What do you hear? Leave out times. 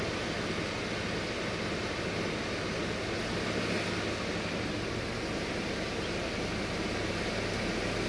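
Diesel multiple unit's engine running steadily at a standstill.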